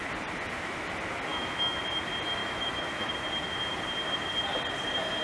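Hitachi Rail Italy driverless metro train at an underground platform: a steady rushing station and train noise, with a thin high whine that sets in about a second in and holds.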